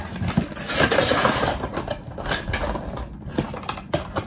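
Cardboard Funko Pop boxes and their plastic packaging being handled on a table: rustling and scraping with many small taps and clicks. It is loudest about a second in.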